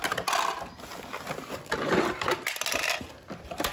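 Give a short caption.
Clear plastic action-figure packaging being handled and opened: irregular sharp plastic clicks and clacks with rustling.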